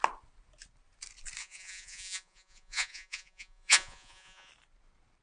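A match being struck to light a candle: scratchy rasping and small clicks, then a sharp strike about three and a half seconds in followed by a brief hiss that dies away within a second.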